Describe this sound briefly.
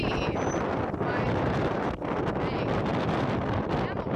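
Strong gusty wind buffeting the microphone: a loud, constant rush that swamps almost everything else.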